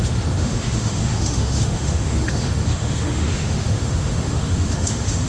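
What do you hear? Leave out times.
Outdoor ambience.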